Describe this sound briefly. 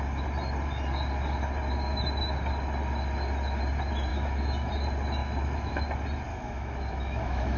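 Crawler bulldozer working sand: its diesel engine running steadily under load, with high squeaks from the steel tracks.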